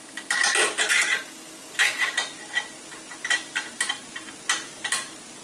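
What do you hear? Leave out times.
Irregular light metallic clicks and taps as the Singer 401 sewing machine's needle plate and bed parts are handled and fitted back into place by hand, several clicks coming in quick clusters.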